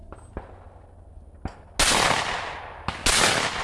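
Two shotgun shots at a pair of sporting clays, about a second and a quarter apart, each followed by a long fading echo.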